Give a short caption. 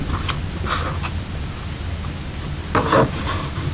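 Light handling sounds of thin card model-building parts: scattered small taps, clicks and rubs as the pieces are picked up and set against each other on a cutting mat.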